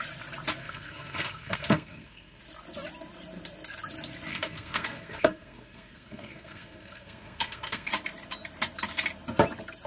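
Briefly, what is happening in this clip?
Kitchen tap running into a stainless-steel sink while plates and a metal bowl are rinsed, with clinks and knocks of dishware against the sink.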